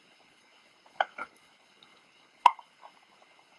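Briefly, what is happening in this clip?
Small hand tools clicking and tapping against the metal and plastic parts of the opened Canon AF35M II camera body: about five short, sharp clicks at uneven intervals.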